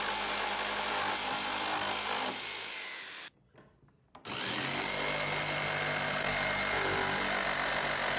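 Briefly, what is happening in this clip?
Makita corded jigsaw sawing through a wooden board.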